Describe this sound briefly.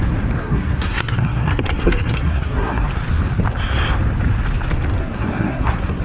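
Wind buffeting the microphone of a mountain bike's action camera as it rolls along a dirt trail covered in dry leaves, with frequent clicks and rattles from the bike and the trail.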